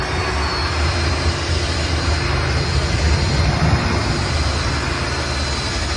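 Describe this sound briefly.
Cordless DeWalt drill spinning a buffing pad against a plastic headlight lens, its motor whining steadily.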